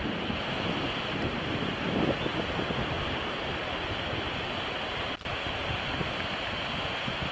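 Steady rushing noise of wind and small waves breaking on the shore, with a brief dropout about five seconds in.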